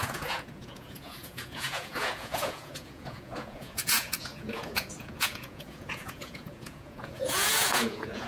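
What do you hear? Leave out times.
Parts and hand tools being handled during assembly of an electric unicycle: scattered clicks and rattles with short bursts of rustling noise.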